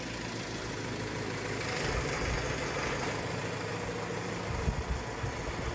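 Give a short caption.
Tractor engine idling steadily.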